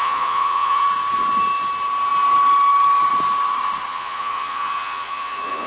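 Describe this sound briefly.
Hawker Sea Fury T.20's radial engine running on the ground with its propeller turning, under a steady high-pitched whine.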